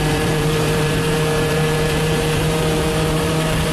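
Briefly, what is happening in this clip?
Porsche 944 race car's inline-four engine running hard.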